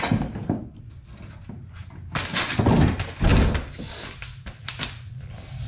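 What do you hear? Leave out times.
The plastic front bumper cover of a 2015 Kia Optima is worked loose and popped out of its retaining clips, giving an irregular run of thunks and knocks with a steady low hum underneath.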